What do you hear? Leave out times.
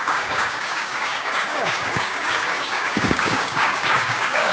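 Audience applauding steadily, with a voice or two briefly heard through the clapping.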